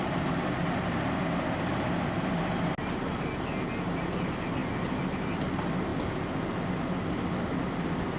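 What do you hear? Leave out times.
Fire engine running steadily while its pump feeds the hose lines, a constant engine drone with a steady hum.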